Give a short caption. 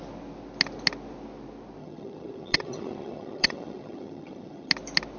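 Computer mouse button clicking about twenty times at irregular intervals, some clicks in quick pairs, as lines are placed one after another in a CAD sketch. A faint steady hum runs underneath.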